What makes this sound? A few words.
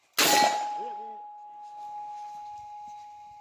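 gunshot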